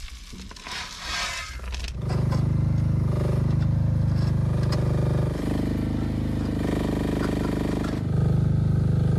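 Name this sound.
construction machine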